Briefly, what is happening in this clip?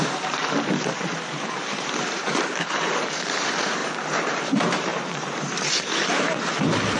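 Ice hockey in play: skate blades scraping and hissing on the ice, with scattered sharp clacks of sticks and puck.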